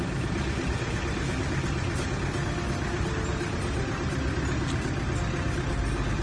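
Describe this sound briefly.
Jeepney's engine running steadily, heard from on board the open-sided vehicle as it travels, with the rumble and hiss of the road and passing traffic.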